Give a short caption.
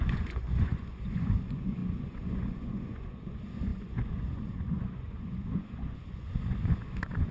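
Rushing whitewater of a standing river wave and spray hitting a GoPro riding at water level on a handboard, with heavy low buffeting on the microphone and scattered splashes.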